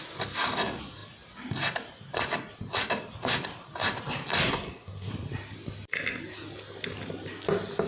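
Knife chopping smoked calabresa sausage on a wooden cutting board: irregular knocks and scrapes of the blade on the wood. Near the end the diced pieces are scraped off the board into a frying pan.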